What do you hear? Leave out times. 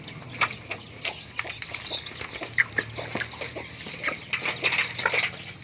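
Young chickens clucking and chirping, with many short sharp taps between the calls.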